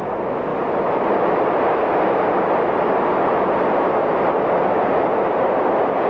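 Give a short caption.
Train crossing a high steel arch railway bridge.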